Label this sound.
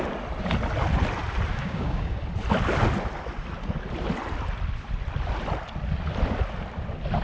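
waves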